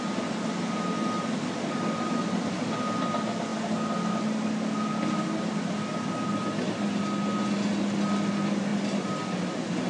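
A heavy-equipment backup alarm beeping about once a second, each beep about half a second long. Under it runs the steady diesel engine drone of bulldozers and a front-end loader working sand.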